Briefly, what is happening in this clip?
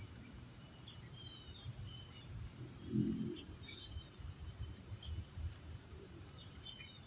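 Steady, high-pitched drone of insects, with many short bird chirps scattered over it.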